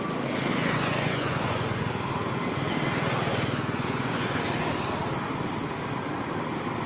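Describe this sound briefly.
Small motorbikes and scooters passing one after another on a street, each engine note swelling and sweeping in pitch as it goes by, over a steady hum of traffic.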